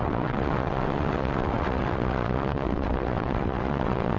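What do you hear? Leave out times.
Steady wind noise buffeting the camera's microphone as a mountain bike rolls fast downhill on an asphalt road, an even rushing with no breaks or sudden events.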